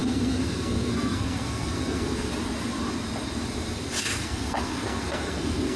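Dough being shaped by hand on a floured wooden chopping board: a brief brushing hiss about four seconds in, then two light taps about half a second apart, over a steady low rumble of background noise.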